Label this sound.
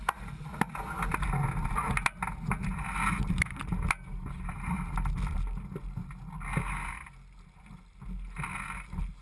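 boat hull water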